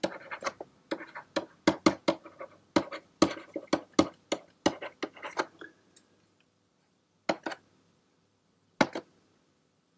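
Pen writing: a quick run of short scratching, tapping strokes for about six seconds, then two lone taps.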